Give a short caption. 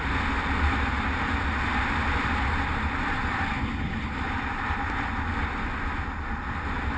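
Wind and road noise from a moving bicycle, picked up by a bike-mounted GoPro HD Hero2: a steady low rumble of wind buffeting the camera under a hiss that dies away about four-fifths through.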